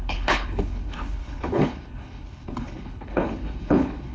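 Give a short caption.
Wooden knocks and bumps from a brass-bound mahogany writing slope being handled and shifted on a wooden table, about five separate knocks.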